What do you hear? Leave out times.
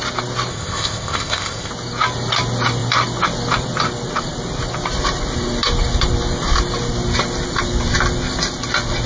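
Scattered light metallic clicks and taps of nuts, bolts and washers being handled and fitted to a steel cart beam. They come in small bunches.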